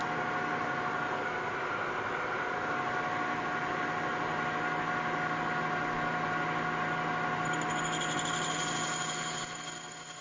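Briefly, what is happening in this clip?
Emco V13 metal lathe running, a steady machine whine of several tones, while a homemade boring bar is hand-fed into an aluminium bore taking skim cuts.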